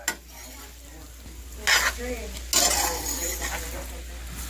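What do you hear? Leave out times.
A metal spoon stirs and scrapes shrimp, imitation crab and peppers around a frying pan in irregular strokes.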